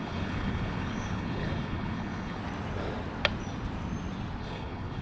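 Steady background noise with two sharp clicks about four seconds apart, and a few faint high chirps.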